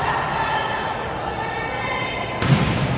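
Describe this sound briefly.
Volleyball rally on a hardwood gym floor.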